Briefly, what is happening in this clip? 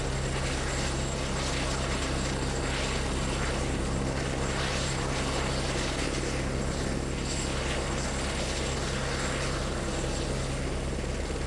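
Helicopter running steadily close by on its landing pad, a continuous engine and rotor sound with a low steady hum.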